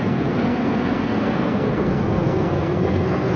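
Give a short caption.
Several midget race cars' four-cylinder racing engines running hard around a dirt oval, loud and unbroken, their pitch rising and falling over and over as the cars accelerate down the straights and back off for the turns.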